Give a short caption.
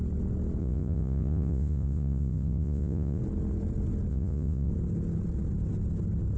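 Yamaha MT-07's 689 cc parallel-twin engine with a Yoshimura exhaust, ridden on the road.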